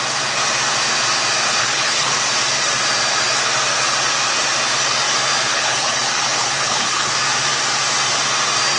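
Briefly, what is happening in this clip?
Electric heat gun running steadily, blowing hot air over wet acrylic pour paint on a canvas.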